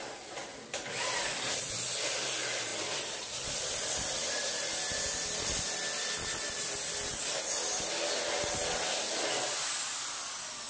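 Corded electric drill running at full speed, drilling into an aluminium door jamb. It starts about half a second in, runs steadily, then winds down with falling pitch near the end.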